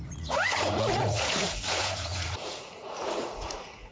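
A zipper on a camping gear bag being pulled open in a few quick strokes, followed by softer fabric rustling as the bag is handled. A low steady hum underneath stops about two and a half seconds in.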